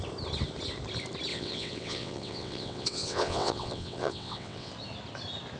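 Water is poured into a large aluminium pot of curry cooking over a wood fire. A metal spoon then stirs and knocks against the pot, with a few clinks about two and a half to three and a half seconds in.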